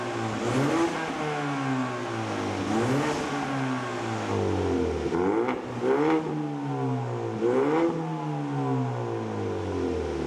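2022 Ford Mustang EcoBoost's turbocharged 2.3-litre four-cylinder, fitted with an aftermarket RES full-system exhaust, revved while parked in about five quick blips. Each blip rises in pitch and falls back, and the engine settles toward idle near the end.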